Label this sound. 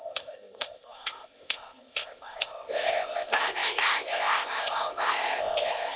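choir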